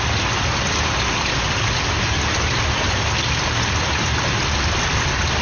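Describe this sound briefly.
Steady rain falling, with a few sharper drips.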